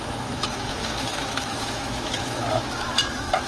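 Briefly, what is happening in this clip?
Sliced okra sizzling steadily as it fries in a nonstick pan, starting to brown.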